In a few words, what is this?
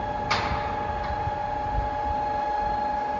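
electric motor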